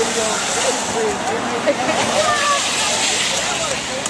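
Voices of a group of people chattering while walking, over a steady hiss from rain and traffic on a wet street.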